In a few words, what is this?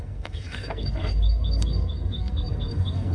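bird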